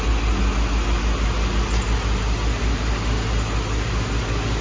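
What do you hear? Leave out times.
2004 Ford Thunderbird's 3.9-litre V8 running at idle.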